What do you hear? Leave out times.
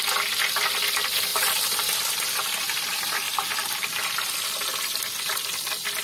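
Curry leaves sizzling in well-heated coconut oil in a wide metal pan, a steady hiss with many small crackling pops.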